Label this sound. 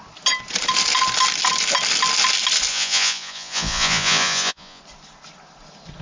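plastic wrapper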